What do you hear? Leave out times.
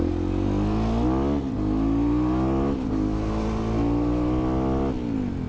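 Yamaha WR155R's single-cylinder engine accelerating hard through the gears. The pitch rises in three pulls.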